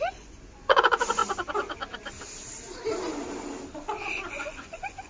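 Girls laughing: a sudden burst of rapid, pulsing laughter about a second in, followed by quieter scattered giggles.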